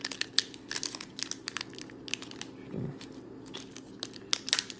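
Foil trading-card pack wrapper crinkling and crackling as hands tear it open, a quick run of many sharp crinkles.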